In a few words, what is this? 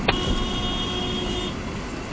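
car horn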